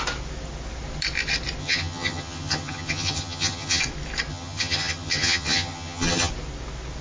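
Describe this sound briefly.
Irregular small metal clicks and clinks of steel nuts, washers and bolts being handled and threaded by hand while a mounting bracket is fitted to an LED light bar.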